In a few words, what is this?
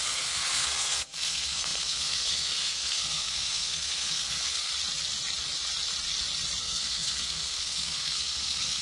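frying steak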